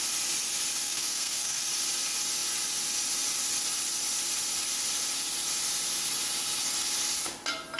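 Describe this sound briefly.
Eastwood Versa Cut 60-amp plasma cutter arc hissing steadily as it cuts through a steel truck frame. A steady hum comes first.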